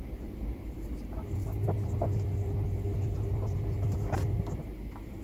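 Fingernails picking and scratching at peeling dead skin on the sole of a foot, after a foot-peel mask: faint scratching with a few small ticks. A low hum swells from about one and a half to four and a half seconds in.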